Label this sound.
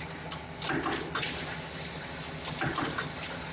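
welding machine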